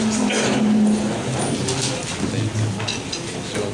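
People getting up from their chairs: chairs shifting and knocking, with a few sharp knocks and low murmuring voices.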